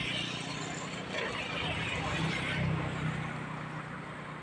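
Road traffic crossing a bridge: a steady engine hum with tyre noise, swelling as vehicles pass, once near the start and again about three seconds in.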